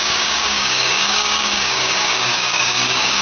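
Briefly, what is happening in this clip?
Corded electric drill with a masonry bit boring into a wall, running steadily.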